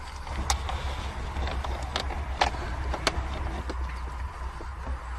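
A handful of sharp plastic clicks and snaps as a Suzuki SX4 glove box handle is pried out of its housing with a small screwdriver, over a steady low hum.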